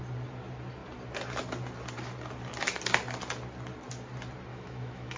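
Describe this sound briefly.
Plastic snack wrappers crinkling and rustling as packets are handled and pulled from a cardboard box, in several short bursts.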